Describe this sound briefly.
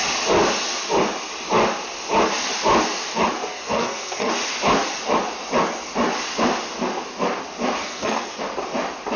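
Steam locomotive 44837, an LMS Black Five, starting away with its train: a loud steady hiss of steam.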